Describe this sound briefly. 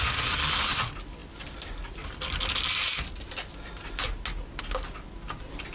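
Brass longcase clock movement being worked with a screwdriver at the winding barrel's click and ratchet while the gut line is pulled off the barrel.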